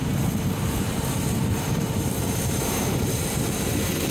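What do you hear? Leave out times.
Radio-controlled scale Bell LongRanger helicopter in flight: a steady rotor and engine drone.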